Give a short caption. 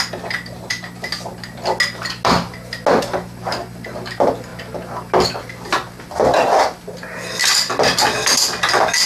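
Wooden rods and fittings of a baby play gym knocking and clicking together as they are handled and screwed together by hand. Irregular sharp clacks.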